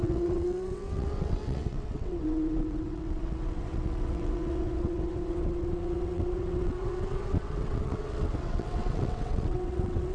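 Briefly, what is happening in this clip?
Porsche sports car engine heard from inside the cabin under hard acceleration.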